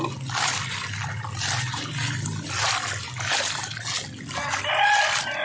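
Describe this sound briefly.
Dry sand-and-cement chunks crumbling in the hand, the grit pouring and pattering down into a tub of water.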